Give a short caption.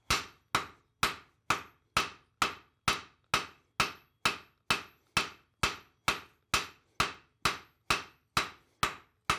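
Rounding hammer striking red-hot iron on an anvil face, spreading the ladle's bowl into a flat round disc. Each blow is a sharp metallic strike with a brief ring.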